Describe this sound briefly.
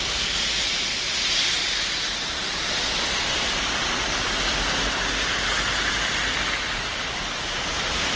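Muddy floodwater in a swollen river channel rushing past a bridge, a steady loud wash of turbulent water with a low rumble underneath.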